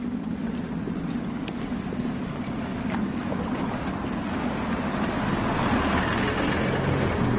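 A road vehicle passing by, its tyre and engine noise swelling to a peak about five and a half to six and a half seconds in and then fading away.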